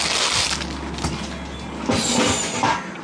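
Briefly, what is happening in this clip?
Thin plastic shopping bag being crumpled and folded by hand.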